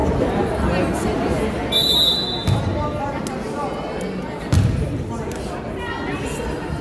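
A basketball bouncing on a hardwood gym floor, two thuds about two and a half and four and a half seconds in, over steady crowd chatter echoing in the gym. A short, high whistle blast sounds about two seconds in.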